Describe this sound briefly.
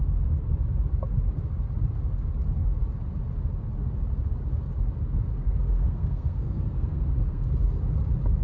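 Steady low rumble of a car driving on wet, slushy pavement in the rain, heard from inside the cabin, with the windshield wipers running.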